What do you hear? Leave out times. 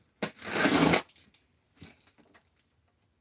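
Packing tape and cardboard on a shipping box being slit and torn open with a box cutter: a series of short, noisy cutting and tearing strokes with brief pauses between them.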